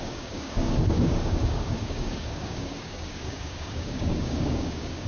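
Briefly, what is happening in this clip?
Thunderstorm: steady rain with rumbles of thunder rolling in again and again.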